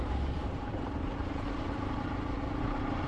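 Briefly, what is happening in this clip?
Hero Xpulse 200 single-cylinder motorcycle engine running steadily under way on a dirt trail.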